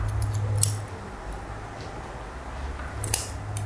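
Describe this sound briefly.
Hairdressing scissors snipping through a wet fringe, a series of short crisp snips in small clusters.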